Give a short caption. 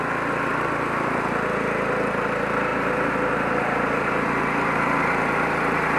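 Mini rice milling machine (KD 580 WG Pro huller) running steadily under its small engine, a constant mechanical hum with a vibrating hopper on top.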